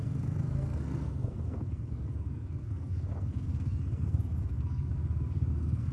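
Motorcycle engine running steadily while riding, a low, even pulsing note.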